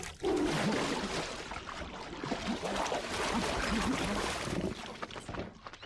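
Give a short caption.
Water splashing and sloshing hard in a glass fish tank as a man thrashes in it head first, in several long stretches.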